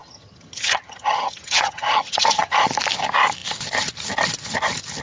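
Green chilies being crushed on a stone grinding slab (shil) with the hand-held grinding stone (nora): a run of irregular crunches and gritty scrapes starting about half a second in.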